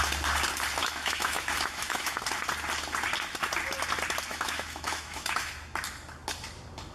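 A small group of seated people applauding, dense clapping at first that thins out to a few scattered claps near the end.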